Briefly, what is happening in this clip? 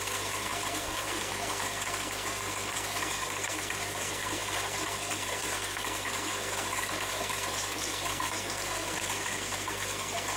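Steady low hum of a running aquarium's air pump and filter, with water bubbling and trickling in the tank.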